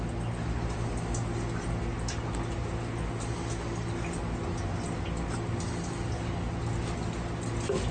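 Small clicks and handling noises as a metal can of PVC cement and a clear PVC tube are worked in the hands, over a steady low hum. One sharp knock with a brief ring comes near the end.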